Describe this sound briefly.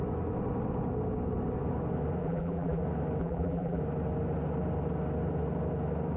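Case IH Puma 240 tractor's six-cylinder diesel engine running steadily under load, pulling a plough.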